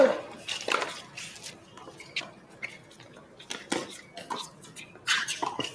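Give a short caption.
Tennis rally on a hard court.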